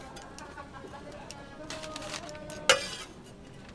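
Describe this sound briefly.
Metal tools clicking and scraping as finished baby castella are picked out of a hot mold with a skewer and scooped along a stainless steel tray. Three sharp metallic knocks with a short ring stand out.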